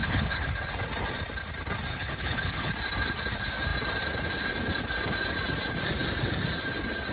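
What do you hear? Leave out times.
Automatic non-woven dust bag making machine running: a continuous mechanical clatter and hiss.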